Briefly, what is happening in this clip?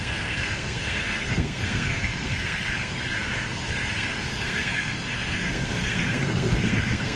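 Freight train of hopper wagons behind a VL11 electric locomotive rolling past close by: a steady rumble of wheels on rail, clicking over the rail joints and a high wheel ringing.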